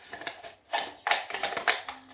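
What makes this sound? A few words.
plastic bottle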